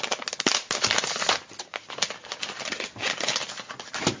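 Foil blind bag crinkling and crackling in the hands as it is opened and the card inside is pulled out: a dense run of sharp, irregular crackles that thins out near the end.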